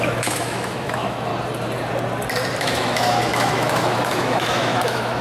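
Table tennis rally: the ball clicking off paddles and the table in a string of sharp, short taps, over a background of voices.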